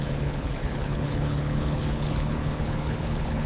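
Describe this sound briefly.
Seat Leon race car's engine running under steady load, its pitch drifting slowly upward.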